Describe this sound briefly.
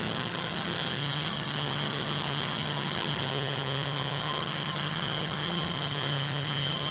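Blue Angels F/A-18 Hornet jet engines running steadily at low power, with a constant high whine over a rumbling roar and no fly-by rise or fall.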